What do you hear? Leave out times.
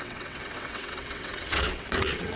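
Small plastic toy trucks rolling down a sloped wooden board, their wheels rattling in several swelling runs of rolling noise, with sharp clicks and knocks as they bump along and drop onto paper.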